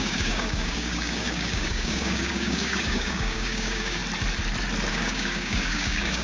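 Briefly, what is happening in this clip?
A thick stream of water pouring steadily into a shallow inflatable paddling pool as it fills, splashing and gushing onto the water's surface.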